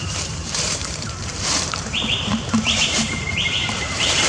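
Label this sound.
bird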